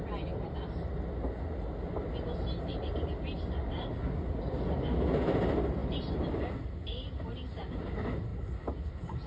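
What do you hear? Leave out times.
Running noise inside a JR West 223 series 2000-subseries trailer car: a steady rumble of wheels and bogies on the rail with scattered clicks, heard from the passenger cabin.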